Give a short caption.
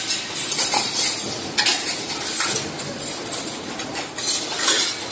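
Automatic 2D wire-bending and butt-welding machine at work.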